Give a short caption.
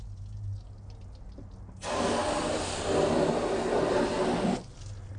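A jet of water spraying into a truck's wheel well and undercarriage, rinsing off mud and cleaner as a steady hiss.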